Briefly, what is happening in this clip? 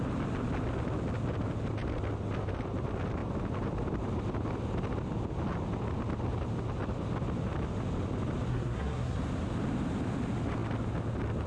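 Race car engine running steadily at speed, heard onboard, with heavy wind noise buffeting the microphone over a constant low drone.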